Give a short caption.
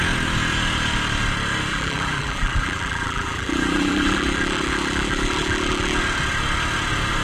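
Dirt bike engine running as it is ridden along a rough dirt trail, the note rising and falling with the throttle.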